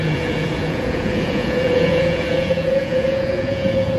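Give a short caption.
Avanti West Coast electric train running along the platform, with a steady rumble of wheels on the rails and low motor tones that step up in pitch as it gathers speed.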